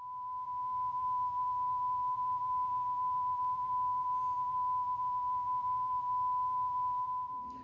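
A steady, single-pitched broadcast test tone at a thousand hertz, the beep that goes with a 'please stand by' test card. It fades in over about a second and a half, holds unchanged, and fades away just before the end.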